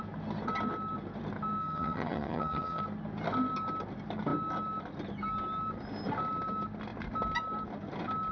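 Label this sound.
backup alarm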